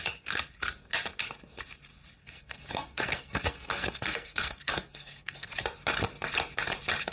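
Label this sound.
playing cards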